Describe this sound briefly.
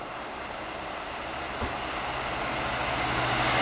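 Class 66 diesel freight locomotive.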